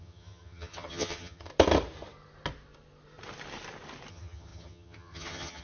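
Zip-top plastic bags of shredded soap scraps crinkling and rustling as they are lifted and moved. A sharp knock just under one and a half seconds in, the loudest sound, and a lighter one about a second later.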